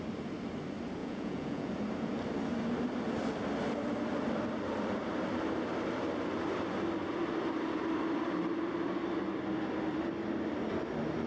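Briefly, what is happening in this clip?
EP07 electric locomotive pulling a train of passenger coaches out of a station: a steady rolling rumble of the coaches' wheels on the rails.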